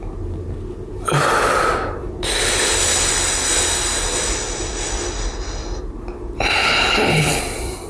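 A man breathing hard twice, in sudden, forceful breaths about one and a half seconds in and again about six and a half seconds in, as he braces his core with belly breaths.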